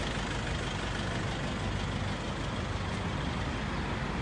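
Steady traffic noise from a wide city avenue, with a car driving past.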